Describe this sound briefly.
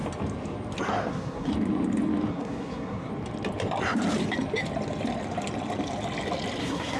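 Fuel draining and dripping from an engine fuel filter bowl into a bucket as the bowl comes off.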